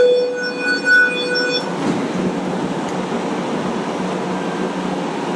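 Tram running on its rails, heard from inside the car. A loud, shrill pitched squeal lasts about the first two seconds, then stops, leaving a steady rolling noise.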